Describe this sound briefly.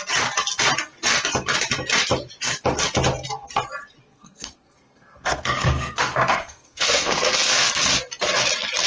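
Wax paper crinkling and rustling as a sheet is handled and folded around a book, in irregular crackly bursts with short pauses between.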